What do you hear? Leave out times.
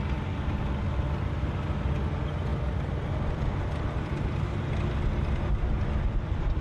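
Vintage farm tractor engines running at low speed as tractors drive past one after another.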